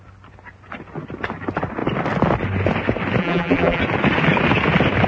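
Hoofbeats of horses galloping, a dense clatter that grows from faint to loud from about half a second in as the riders come close.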